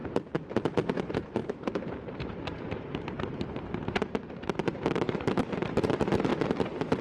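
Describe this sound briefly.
Fireworks display: a dense, continuous run of crackling and popping bursts with no break, over the steady chatter of a large crowd.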